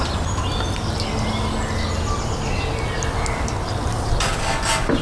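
Small birds chirping in short, scattered calls over a steady low rumble, with a brief hiss and a sharp click near the end.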